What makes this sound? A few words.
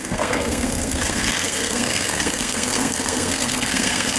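draining water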